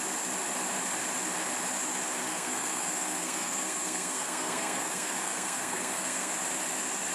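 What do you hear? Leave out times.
Lockheed C-130 Hercules's four Allison T56 turboprop engines running steadily as it taxis: a constant high-pitched turbine whine over a droning stack of propeller tones.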